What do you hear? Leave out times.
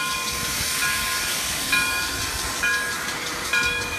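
Frisco 1630, a 2-10-0 steam locomotive, working under its own power with its cylinder cocks open, steam hissing loudly and the exhaust chuffing. A repeated ringing tone sounds over it throughout.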